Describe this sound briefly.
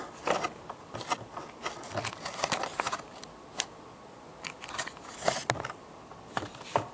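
Handling noise from a hand-held camera: irregular scrapes, rustles and sharp clicks in bursts.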